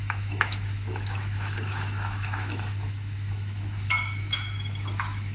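Noodles being stirred in an aluminium pot of boiling water with a wooden utensil: a few light clicks, then two sharp, ringing clinks against the pot about four seconds in, over a steady low hum.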